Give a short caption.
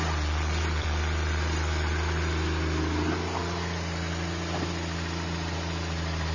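Sumitomo tracked hydraulic excavator's diesel engine running steadily while the machine digs.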